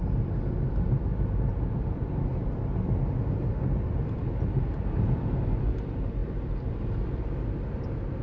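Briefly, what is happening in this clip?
Steady road noise of a moving car heard from inside the cabin: an even low rumble of tyres and engine.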